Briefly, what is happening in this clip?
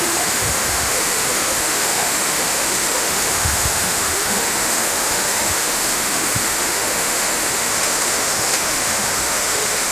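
Muddy floodwater rushing down a steep street in a heavy downpour: a steady, even rushing of water.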